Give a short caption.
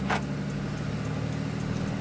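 Straight-piped Cummins turbodiesel in a Ram pickup running at low revs, heard from inside the cab as the truck drives.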